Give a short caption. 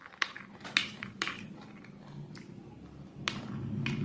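Close-miked chewing of pomegranate arils.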